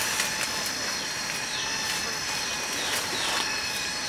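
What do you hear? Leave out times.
Footsteps and rustling through leafy forest undergrowth, over a steady high insect drone.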